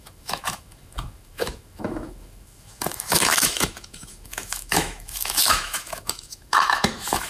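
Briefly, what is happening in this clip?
Slime being handled and squeezed by hand, along with plastic slime containers being opened and emptied: a run of sticky clicks, crackles and small pops, in several louder flurries.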